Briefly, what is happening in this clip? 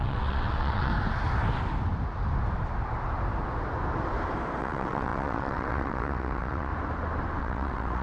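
Car being driven: steady road and tyre noise with a low engine rumble.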